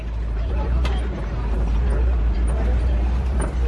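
Steady low rumble of an open-sided safari truck's engine and running gear, heard from a seat on board while it drives along.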